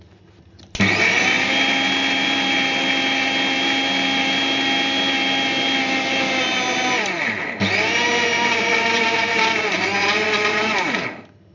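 Prestige Endura 1000 W mixer grinder grinding roasted peanuts, roasted gram, red chillies, garlic and coconut in its steel jar, with no water added yet. The motor starts about half a second in and runs steadily. It winds down and stops about six and a half to seven and a half seconds in, is switched straight back on for a second run, and winds down again just before the end.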